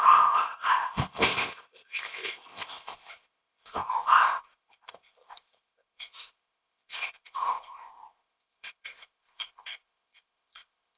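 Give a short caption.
Thin metal shoe-rack tubes clinking and rattling against each other and clicking into the plastic side frames as they are handled and fitted.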